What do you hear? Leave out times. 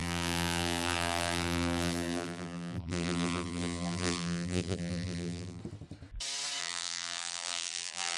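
Dirt bike engines revving up and down in pitch over several short clips that cut off abruptly.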